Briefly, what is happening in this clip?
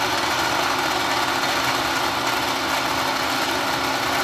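Small electric motor of a toy painting-and-pottery wheel running steadily, a constant hum with a thin whine as the paint disc spins.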